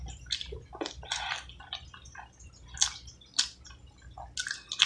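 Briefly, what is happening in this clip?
Close-up wet eating sounds: irregular lip smacks, clicks and squelches of a mouth chewing and sucking saucy chicken off the bone.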